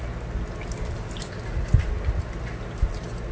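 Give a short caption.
Hands rubbing thick yogurt-spice marinade into a whole raw chicken: soft, irregular wet squelching and slapping.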